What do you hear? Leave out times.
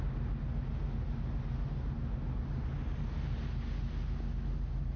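Steady low drone of a ferry's engines heard from the open deck, under wind rushing on the microphone and the wash of the sea along the hull.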